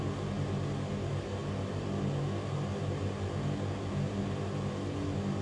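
Ventilation fan running steadily: an even rush of air with a low, constant motor hum beneath it.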